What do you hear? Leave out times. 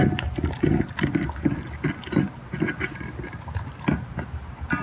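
Boston Terrier puppy eating from a stainless steel bowl.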